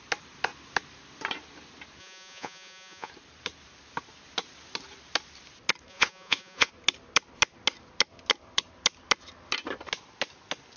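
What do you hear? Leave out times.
A blade chopping and trimming wooden poles.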